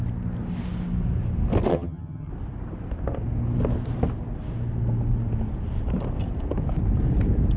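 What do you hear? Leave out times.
Wind on the microphone and water around a plastic fishing kayak, with scattered knocks and clicks of a fish and gear being handled against the hull.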